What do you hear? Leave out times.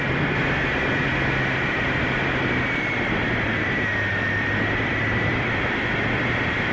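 RC plane's motor and propeller, very close to the microphone.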